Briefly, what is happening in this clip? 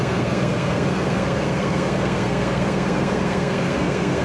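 Flour mill and bag-packing machinery running steadily: a loud, unchanging low drone with a faint high whine over a mechanical din.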